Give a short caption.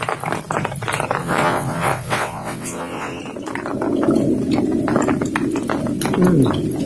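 Light drizzle: many irregular ticks of raindrops striking close to the microphone.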